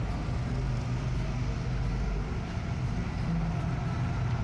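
Steady road traffic noise: a low engine hum under an even wash of noise, with no single event standing out.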